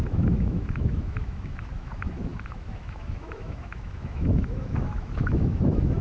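Wind buffeting an action camera's microphone: an uneven low rumble that swells twice near the end, with faint scattered ticks above it.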